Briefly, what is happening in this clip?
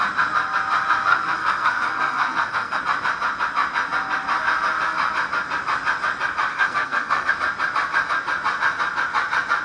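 Sound-decoder steam exhaust of an S-scale model of a B&O EM-1 articulated steam locomotive, played through a small onboard speaker. It is a continuous hissing chuff in a fast, even rhythm.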